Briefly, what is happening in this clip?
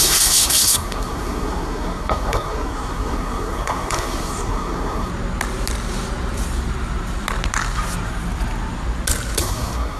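Sparse sharp clicks and hits, some in quick clusters of three or four.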